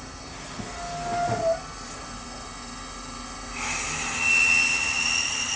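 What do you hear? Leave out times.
CNC machine drilling holes in a metal casting.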